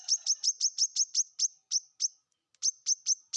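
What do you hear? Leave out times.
A male brown-throated sunbird singing.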